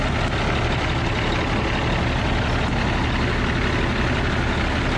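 Cummins ISX inline-six diesel engine in a semi truck idling with the hood open, a loud, steady running noise while the truck builds air pressure.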